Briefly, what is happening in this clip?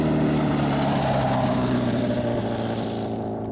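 Honda Blackbird inline-four motorcycle engine in a dune buggy, revved hard and climbing in pitch in steps through the gears.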